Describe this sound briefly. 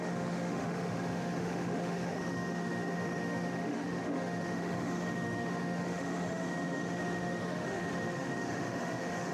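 Electric commuter train heard from the driver's cab, running and slowing into a station with a steady hum and whine.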